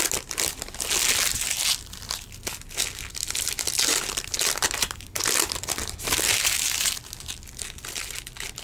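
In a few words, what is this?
card pack wrapper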